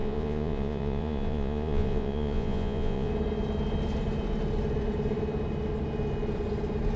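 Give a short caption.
Neoplan N4516 Centroliner Evolution city bus heard from inside the cabin while driving.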